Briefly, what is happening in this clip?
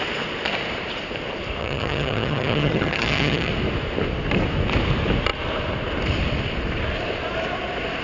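Ice skate blades scraping and carving on the ice, with air rushing over a helmet-worn camera's microphone, louder in surges as the wearer skates hard. Scattered sharp clacks of sticks and puck, with faint distant shouts from players.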